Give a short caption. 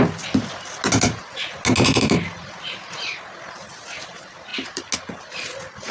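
A metal potato masher knocking and squashing boiled potatoes in a ceramic bowl.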